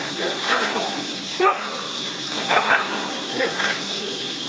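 Dogs barking in short bursts while facing off with a troop of macaques: about five sharp calls, the loudest about one and a half seconds in. A steady high-pitched hiss runs underneath.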